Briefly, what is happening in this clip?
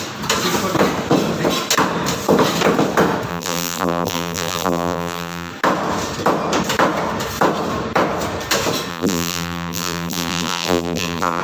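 Cleaver chopping a rohu fish into curry pieces on a wooden cutting board: repeated sharp chops at an irregular pace.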